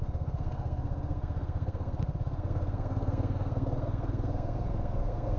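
Motorcycle engine running steadily while riding, a fast, even pulse from the engine.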